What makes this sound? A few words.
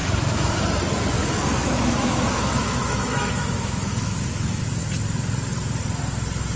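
ambient noise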